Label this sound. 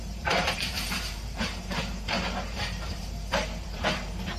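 metal ringing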